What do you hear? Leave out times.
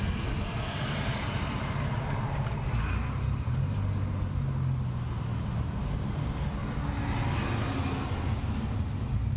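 Toyota 4Runner's exhaust through a newly fitted MagnaFlow aftermarket muffler, a low, throaty rumble heard from inside the cabin with the windows down while the truck drives at low revs, swelling and easing as the throttle changes.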